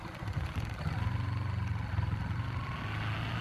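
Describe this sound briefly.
Yamaha 150 cc single-cylinder motorcycle engine pulling away and accelerating up the road, its pitch rising and dropping several times as it goes through the gears.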